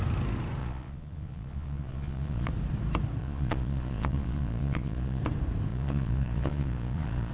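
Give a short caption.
Steady low rumble of street traffic.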